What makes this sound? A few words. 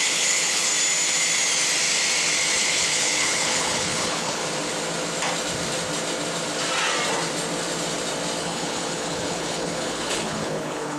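orbital sander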